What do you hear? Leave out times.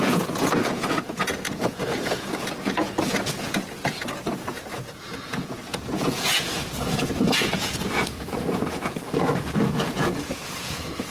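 Old car carpet being pulled and ripped out of the floor, with irregular rustling, scraping and knocks.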